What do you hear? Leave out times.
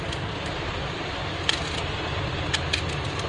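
Steady low hum and hiss, with a few scattered sharp clicks as a knife cuts through a cucumber and the slices drop into a steel bowl.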